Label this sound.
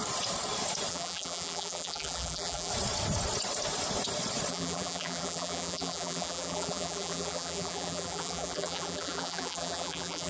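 frying oil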